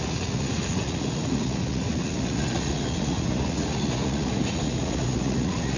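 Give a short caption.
Freight train cars rolling steadily past a grade crossing at close range: a continuous rumble and clatter of steel wheels on the rails.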